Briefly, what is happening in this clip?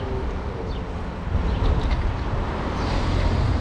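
Wind buffeting the microphone of a camera riding on a moving bicycle, a heavy, gusty rumble, mixed with tyre and road noise that swells a few times.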